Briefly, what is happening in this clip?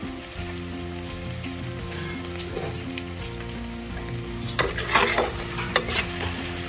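Spice masala with freshly added poppy-seed paste frying in oil in a non-stick kadai: a steady sizzle while a metal spatula stirs and scrapes the pan.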